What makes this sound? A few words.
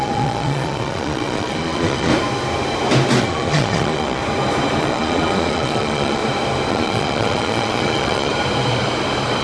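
subway train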